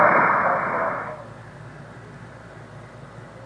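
HF radio receive audio from a loudspeaker: band static with a weak voice buried under it, filtered through the Heil Parametric RX Audio System equalizer. About a second in, the audio fades to a faint hiss as the equalizer is turned completely down.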